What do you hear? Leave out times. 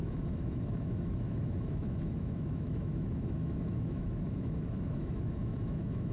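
Steady cabin noise of a Boeing 737 in flight, heard at a window seat over the wing: a loud, even low rumble of engines and rushing air with a faint steady whine.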